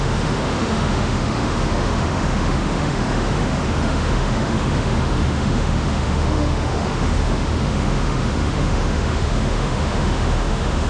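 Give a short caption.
Steady, loud rush of water around a river rapids ride raft, with mist spray falling over the raft.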